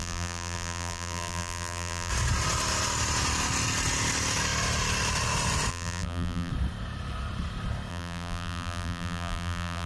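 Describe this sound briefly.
Small petrol engine of a motorized backpack crop sprayer running steadily at a constant speed.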